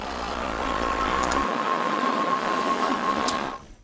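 Steady background hum and hiss of ambient location sound with a faint high whine, a single click about three and a half seconds in, fading out near the end.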